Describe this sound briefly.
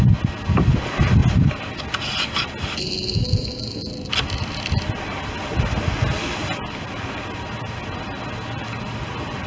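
Mostly quiet.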